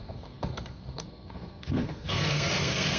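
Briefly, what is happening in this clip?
Cordless drill/driver running in two long bursts with a short pause between, backing out the terminal screws on breakers in an old electrical panel.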